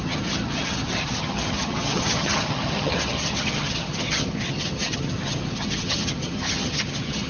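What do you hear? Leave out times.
Samoyed digging and nosing in a snowbank: irregular scraping and crunching of snow under its paws.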